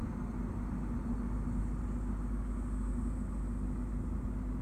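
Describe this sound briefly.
Nissan Note e-Power under way: steady road and tyre noise with a low drone.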